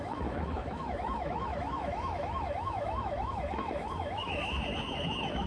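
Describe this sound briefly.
Korean 119 ambulance siren in a fast yelp.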